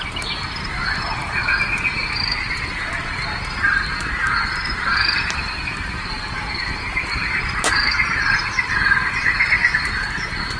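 Campfire crackling, with one sharp pop about seven and a half seconds in, over a night chorus of calling animals with a steady high drone.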